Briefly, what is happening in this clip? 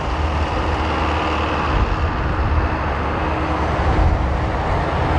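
Boeing 787-9 airliner's Rolls-Royce Trent 1000 turbofans at takeoff thrust during the takeoff roll and climb-out.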